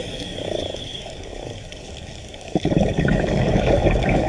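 Scuba diver breathing through a regulator, heard underwater: bubbles from an exhalation gurgle loudly at first and fade. After a click a little under three seconds in, the next exhalation sends out another loud burst of bubbles.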